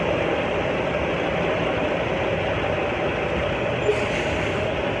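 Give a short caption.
Truck engine running steadily at idle.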